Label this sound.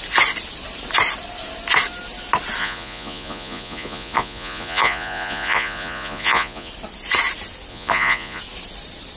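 food chopping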